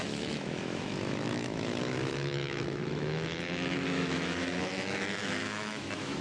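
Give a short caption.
Supermoto racing motorcycles on track, several engines overlapping, their pitch repeatedly rising and falling as the bikes rev up and drop back through the corners.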